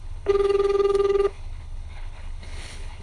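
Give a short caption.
Telephone ringback tone of an outgoing call not yet answered.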